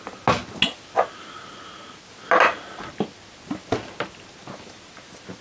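Cut sections of an empty aluminium whipped-cream spray can being forced together by hand, giving a string of sharp metallic clicks and knocks, the loudest a double knock about halfway through.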